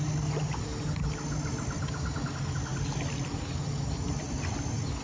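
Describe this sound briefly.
Birds chirping over a faint, steady rhythmic insect trill.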